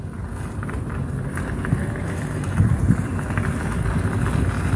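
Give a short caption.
Wind buffeting the microphone: a low, uneven rumble, with a few faint light ticks.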